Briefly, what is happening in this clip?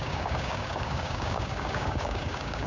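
Safari jeep driving over a dirt forest track: a steady low engine rumble with frequent short rattles and knocks from the ride.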